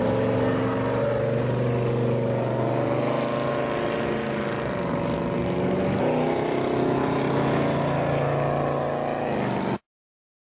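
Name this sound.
car engine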